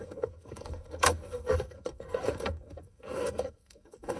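Hands working a wiring connector and plastic interior trim: irregular rustling and scraping with a few sharp clicks, the loudest a little over a second in.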